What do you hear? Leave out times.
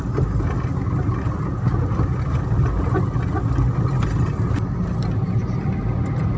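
Car cabin noise while driving: the engine and tyres run steadily, heard from inside the car.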